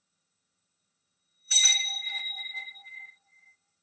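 A small bell struck once with a bright ding, about two seconds in, ringing with several clear high tones that die away unevenly over a second and a half.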